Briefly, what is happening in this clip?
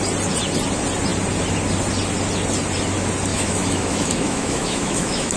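Outdoor ambience.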